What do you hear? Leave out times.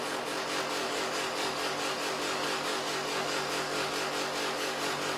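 Split air-conditioner outdoor unit's compressor and fan running as a pump, drawing the refrigerant out of a freon cylinder, with a steady hum and a fast, even pulsing.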